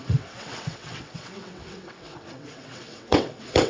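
Two sharp smacks of a leather boxing glove being struck, about half a second apart near the end, as a fighter tests the fit of a new glove; before them, soft rustling and a light thump from handling the glove.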